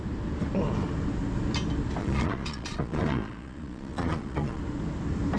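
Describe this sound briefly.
Cast-iron brake rotors and drums clanking against each other as they are pulled out of a loaded pickup bed by hand, a dozen or so sharp metal knocks at uneven intervals over a steady low rumble.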